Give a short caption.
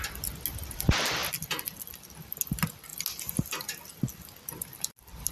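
Wood log fire crackling: a soft hiss with many irregular small snaps and pops from the burning logs.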